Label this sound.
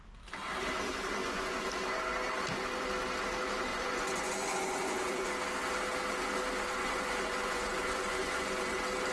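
lathe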